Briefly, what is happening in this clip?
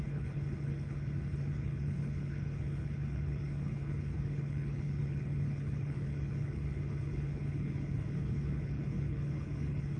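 Steady low drone inside an airliner cabin, with the jet engines idling and the air system running while the plane stands still on the taxiway.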